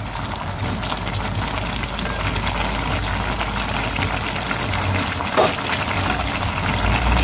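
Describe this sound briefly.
Squash and moringa leaves simmering in coconut milk in a metal pan: a steady soft bubbling.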